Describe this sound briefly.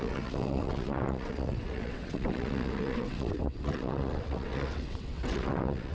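Mountain bike riding fast down a dry dirt trail: knobby tyres rolling and crunching over hardpack, heavy wind buffeting the microphone, and occasional sharp knocks and rattles from the bike over bumps.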